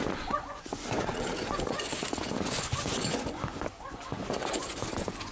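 Footsteps in fresh snow: a steady walking run of irregular crunches.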